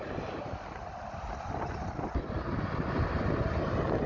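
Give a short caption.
Heavy lorries driving past one after another, with diesel engines running and tyre noise swelling and falling as each one passes. Wind buffets the microphone.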